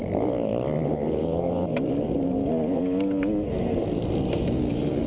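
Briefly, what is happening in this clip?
On-board sound of a motocross dirt bike's engine under racing load, revving up and dropping back over and over as the rider accelerates, shifts and backs off through the track's straights, hills and jumps.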